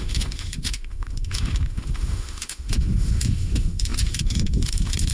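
Tent being unpacked and pitched: nylon fabric rustling and poles clicking and clattering in quick irregular bursts, busier in the second half, over a steady low rumble.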